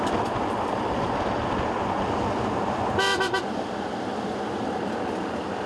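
Steady road and wind noise of travel along a country road, with one short horn beep about three seconds in.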